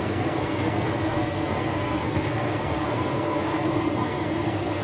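Steady, unbroken roar of a gas stove burner heating a large wok of green curry.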